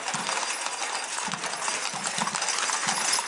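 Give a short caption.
Horses' hooves clip-clopping on an asphalt street: a team of draft horses pulling a wagon, many overlapping hoof strikes.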